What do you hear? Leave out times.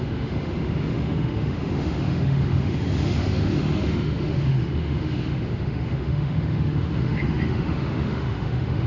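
City street traffic: a steady hum of car engines and tyres.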